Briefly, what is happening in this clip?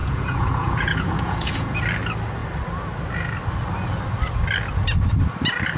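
Wading birds calling: scattered short calls, some in quick runs of several notes, over a low steady rumble.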